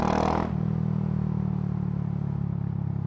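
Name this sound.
motorcycle engine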